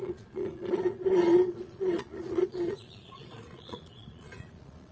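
Bird calls: a run of about six short calls on one steady pitch in the first three seconds, followed by faint high chirping.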